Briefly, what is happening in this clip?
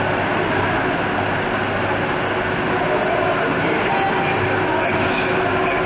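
Steady background room noise with a faint, constant hum.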